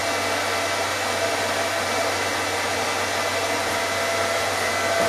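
Lathe driven by its new 2 hp Marelli AC motor through an inverter drive, running steadily: an even whirring hum with several faint steady whining tones.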